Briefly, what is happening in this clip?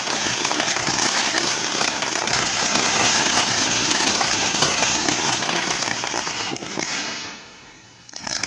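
A long chain of thousands of small 'mirchi' firecrackers going off in a dense, continuous rattle of sharp bangs.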